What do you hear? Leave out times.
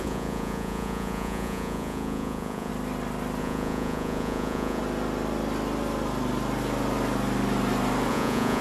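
Yard Works riding lawn tractor's small engine running steadily as the tractor is driven in and parked, getting louder as it comes closer.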